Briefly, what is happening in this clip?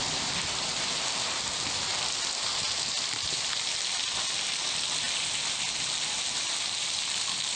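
Heavy monsoon downpour falling steadily on pavement, a parked car and garden plants, with water streaming off a roof edge.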